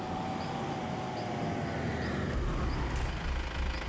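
Mahindra Scorpio SUV approaching and pulling up, its engine and tyre noise growing steadily louder, with a deeper rumble coming in after about two and a half seconds.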